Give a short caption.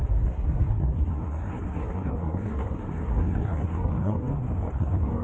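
Wind buffeting the microphone in a steady low rumble, with tyre noise from an electric unicycle rolling over a dirt trail.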